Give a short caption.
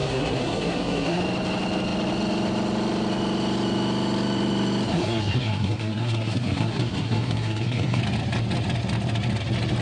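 Supercharged 502 big-block V8 with a 6-71 blower and twin Demon 775 carburetors, idling.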